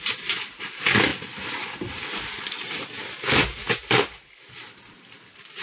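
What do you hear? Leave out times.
Plastic wrapping crinkling and rustling as it is pulled off a framed print, with several sharper crackling bursts and handling knocks.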